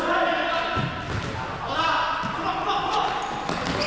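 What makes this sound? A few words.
futsal ball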